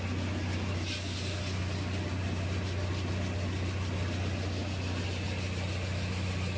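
Tractor-driven threshing machine running steadily while threshing mung beans: a constant low engine hum under a broad, even whir of the machine.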